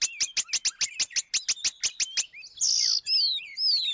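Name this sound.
songbird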